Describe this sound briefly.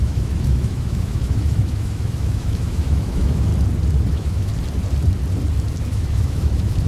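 Steady rain with a low rumble of thunder.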